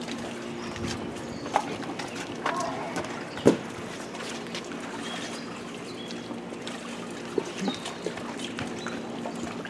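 Plastic of an inflated water-walking ball being knocked and rubbed as a child slides and scrambles inside it on the pool, with water sloshing. Scattered thumps, the loudest about three and a half seconds in, over a steady low hum.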